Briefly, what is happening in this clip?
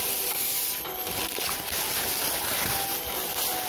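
Plastic bags rustling and crinkling as they are handled right against a chest-mounted phone, with clothing brushing over the microphone, in irregular noisy bursts.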